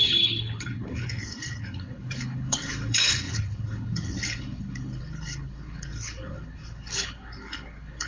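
Steel forks scraping and clinking on stainless steel plates: a ringing scrape at the start, a sharp loud clink a little over two and a half seconds in, and lighter taps and scrapes after it.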